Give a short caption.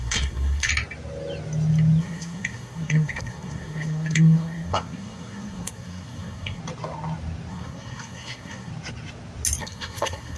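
Small scattered metallic clicks and taps of a flathead screwdriver and needle-nose pliers working on a 50cc scooter carburetor while unscrewing its main jet, over a low background hum.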